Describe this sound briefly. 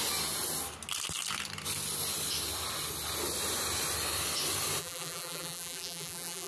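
Aerosol spray-paint can hissing in repeated passes as black paint goes onto the iron chair frame.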